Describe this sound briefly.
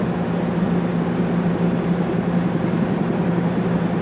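Federal Signal STH-10A siren sounding the daily noon whistle, holding a steady low tone at full speed.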